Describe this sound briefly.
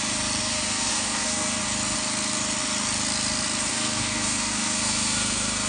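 Electric shearing handpiece running steadily as it cuts through llama fleece, a continuous mechanical buzz.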